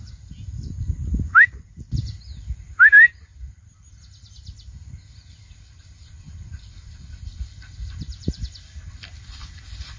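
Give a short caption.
A person whistling to call a dog: a short, sharp rising whistle.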